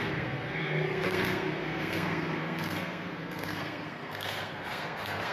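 Electric arc welding on a steel gate grill: the arc crackles and sizzles steadily, with a low hum underneath.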